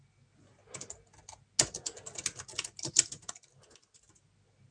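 Typing on a computer keyboard: a quick run of keystrokes from about a second in, thickest between two and three and a half seconds, then a few lighter keystrokes near the end.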